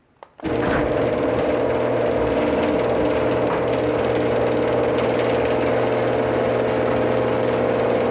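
Genie screw-drive garage door opener starting up about a second in and running steadily: a motor hum with a steady whine over a rattle as the screw drive moves the door.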